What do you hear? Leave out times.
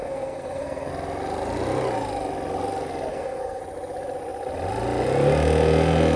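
Motorcycle engine running while riding, its pitch rising and falling several times as the throttle is worked.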